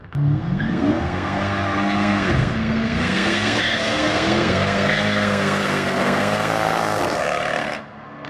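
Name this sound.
car engine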